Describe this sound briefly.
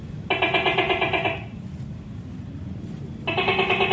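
Tokay gecko calling.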